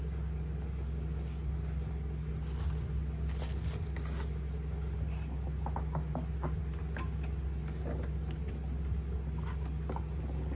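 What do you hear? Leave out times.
Hands brushing and sliding over a large desk mouse pad: soft scrapes and a few light taps.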